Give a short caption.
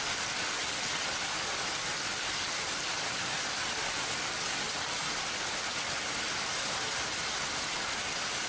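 Steady rain falling on a window pane, a dense, even pitter-patter that does not change.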